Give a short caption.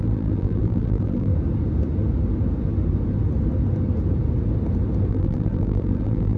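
Steady low cabin drone of an Airbus A320-216 descending: its CFM56 engines and the rushing airflow, heard from inside the cabin at a window seat over the wing.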